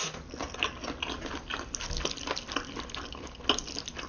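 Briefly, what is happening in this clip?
Close-miked eating: a person chewing spicy noodles and fried chicken.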